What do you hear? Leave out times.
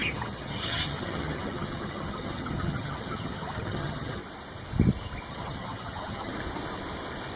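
Steady high-pitched insect chorus with a fast, even pulse.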